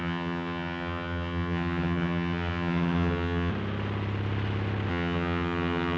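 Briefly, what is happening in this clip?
Propeller aircraft engines droning steadily, a low continuous hum with a slightly wavering pitch.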